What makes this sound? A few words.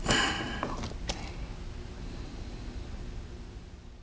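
wiring harness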